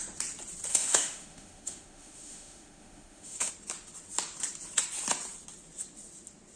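Tarot cards being shuffled and handled: soft, irregular flicks and clicks of card stock, in two loose clusters.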